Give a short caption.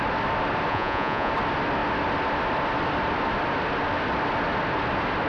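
Radio-controlled Cessna 188 model in flight, heard from a camera on its tail: the motor and propeller give a steady droning tone under loud, even rush of air over the microphone.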